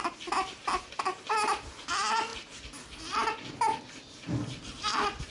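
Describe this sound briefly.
Newborn baby fussing.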